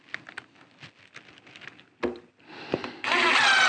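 A few light clicks and two knocks of handling, then, about three seconds in, a cordless drill starts running, driving a screw into the wooden window buck frame, its whine bending in pitch.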